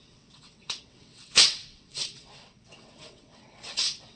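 Handling noise from a manjha spool (charkhi) being picked up and turned: about four short, sharp rustles and knocks, the loudest about one and a half seconds in.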